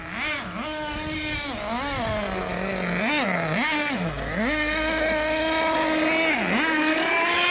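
1:8 scale RC car's small fuel engine revving in quick blips up and down, then held high for about two seconds before a brief dip near the end.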